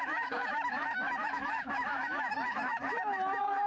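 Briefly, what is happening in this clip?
A large flock of lesser Canada geese calling nonstop, a dense chorus of overlapping honks.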